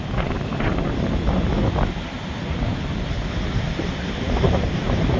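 Gusty wind buffeting the microphone over the rush of heavy storm surf breaking and washing up the beach.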